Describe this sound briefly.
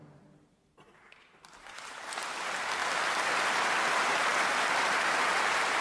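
An orchestra's last chord dies away into a brief hush.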